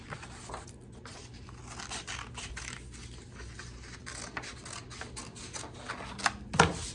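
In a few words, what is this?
scissors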